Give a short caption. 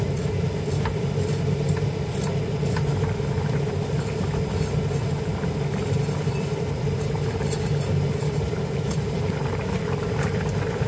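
Water with spaghetti boiling in a frying pan on an induction hob: a steady low rumble with small pops and clicks throughout.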